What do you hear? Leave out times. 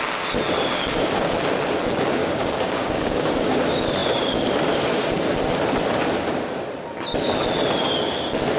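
Dense, continuous crackling and banging of aerial fireworks and firecrackers, many bursts overlapping.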